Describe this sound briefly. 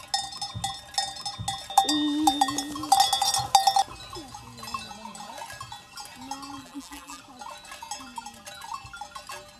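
Livestock bells ringing and clanking as grazing animals move.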